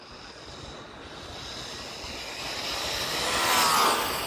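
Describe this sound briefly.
A vehicle passing.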